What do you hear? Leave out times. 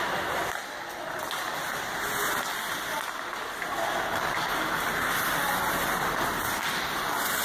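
Ice hockey play on an indoor rink: skate blades scraping and carving on the ice in a steady hiss, with scattered sharp clacks of sticks and puck.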